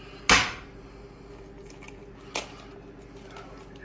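An egg cracked against the rim of a nonstick frying pan: one sharp knock about half a second in, then a smaller click a couple of seconds later as the shell is broken open.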